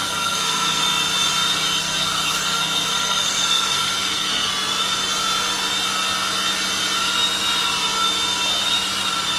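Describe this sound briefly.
Small two-channel coaxial RC toy helicopter hovering: a steady high whine from its tiny electric motors and spinning rotors. The pitch dips and recovers slightly a few times as the throttle is worked.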